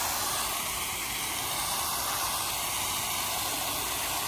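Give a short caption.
Ontel Car Wash Cannon hose-end foam sprayer on a garden hose, spraying soapy water onto a pickup truck's painted side panels: a steady hiss of spray spattering on the metal.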